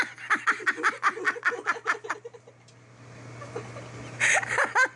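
Person laughing: a rapid run of short giggles for the first two seconds or so, then a shorter burst of laughter near the end.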